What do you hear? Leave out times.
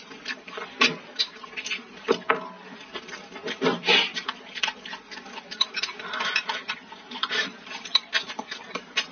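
Chopsticks clicking and scraping against a bowl as rice and stewed food are shovelled into the mouth, with close-up chewing and lip smacking: many short, irregular clicks.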